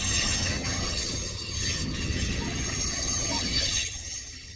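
Freight train cars rolling past close by: steel wheels rumbling on the rails, with a thin, steady high-pitched wheel squeal above the rumble and a brief louder surge about four seconds in.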